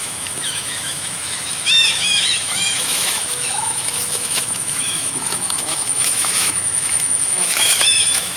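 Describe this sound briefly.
Outdoor animal calls.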